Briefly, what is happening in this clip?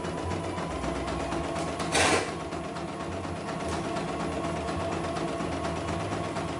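CNY E900 computerized embroidery machine stitching a test design, its needle and hoop-carriage mechanism running steadily with no trouble.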